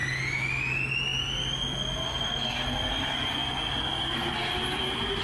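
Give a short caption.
Prague Metro M1 train pulling away from the platform.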